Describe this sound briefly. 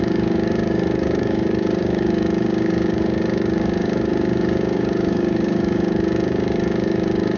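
16mm film projector running steadily: a constant mechanical whirr with a fast, even flutter underneath.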